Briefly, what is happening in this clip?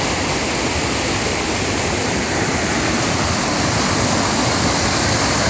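River water rushing over small rocky cascades, a steady, unbroken rush.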